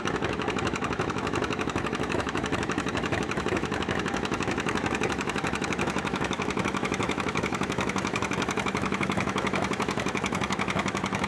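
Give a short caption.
John Deere two-cylinder tractor engine working hard under load, its exhaust popping in a fast, steady beat as it pulls the weight-transfer sled.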